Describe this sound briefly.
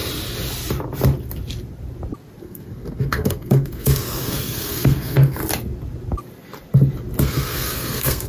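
Clear plastic shrink-wrap on a laptop box being slit with a small blade and torn, with sharp clicks along the way.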